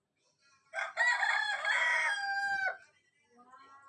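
A rooster crowing once. It is a single loud, long call starting about a second in, held for about two seconds, and it ends in a short downward slide.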